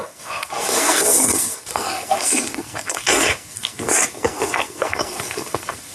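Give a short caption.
Close-miked eating sounds of a person biting into a large, soft king dumpling and chewing it: irregular wet mouth clicks and smacks.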